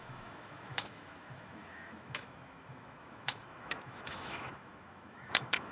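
White cane tip tapping on a concrete footpath, a sharp tap about every second with two quick double taps, over a steady hiss of street background.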